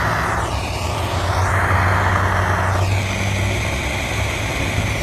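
Handheld gas torch flame hissing steadily as it is swept over freshly poured epoxy resin to raise cells, the hiss swirling as the nozzle moves and dropping back about three seconds in.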